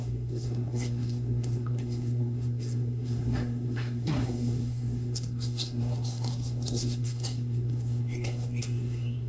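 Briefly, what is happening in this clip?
Silicone basting brush stroking and dabbing over the skin of raw pig heads on a wire rack: soft scattered brushing and tapping sounds over a steady low hum.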